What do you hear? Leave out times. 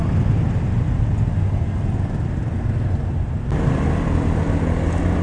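Motorcycle engines running with a steady low rumble.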